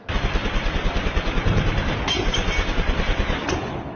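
A rapid burst of automatic gunfire that starts suddenly and runs on at about ten shots a second, with a few sharper cracks standing out.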